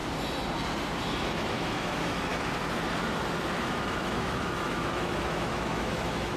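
Steady running noise of shop machinery: a continuous rush with a low rumble, with a sharp click right at the start.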